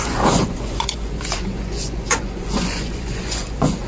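Torque wrench working on a gearbox oil plug, tightening it to 30 Nm: a handful of separate sharp metal clicks, unevenly spaced, about half a second to a second apart.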